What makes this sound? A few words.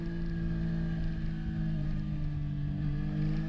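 motorcycle engine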